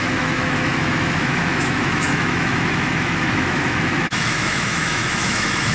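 A vehicle engine running steadily, most likely the farm tractor, with a brief break about four seconds in where the footage cuts.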